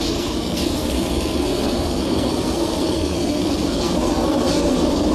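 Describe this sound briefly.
Airplane passing overhead: a steady, rumbling drone that grows slowly louder.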